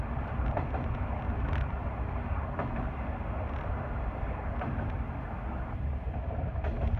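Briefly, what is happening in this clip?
Diesel railcar running along single track: a steady engine and wheel rumble, with the wheels clicking over rail joints every so often.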